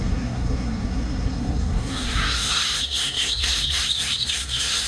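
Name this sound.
compressed air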